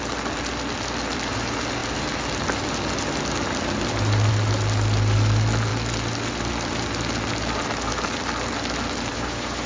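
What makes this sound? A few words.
frying pan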